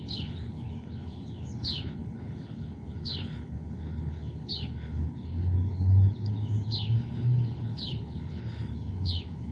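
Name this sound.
bird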